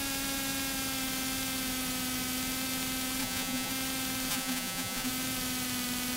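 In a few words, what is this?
intercom whine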